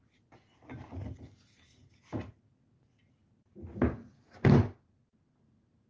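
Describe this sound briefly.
Shotgun parts and a hard plastic gun case being handled during assembly of a Benelli Super Black Eagle 3: scattered knocks and clicks, with a louder knock now and then.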